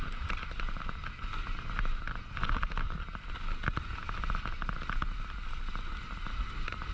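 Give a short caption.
Mountain bike ridden along an off-road trail: a steady rumble of tyres and wind on the microphone, with rapid, constant rattling and clatter from the bike over rough ground.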